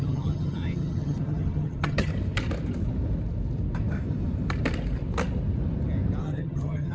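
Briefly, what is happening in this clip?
Skateboard wheels rolling over a concrete sidewalk, a steady rumble with sharp clacks from the board and wheels hitting cracks and the ground.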